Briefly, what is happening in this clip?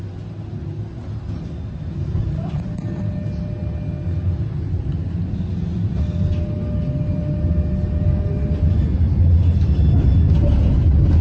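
Inside a ČKD KT8D5R.N2P articulated tram as it gathers speed.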